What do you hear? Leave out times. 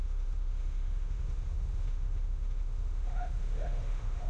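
Heavy goods truck's diesel engine running as it drives off in low gear, heard from inside the cab as a steady low drone. Short bursts of voices come over it.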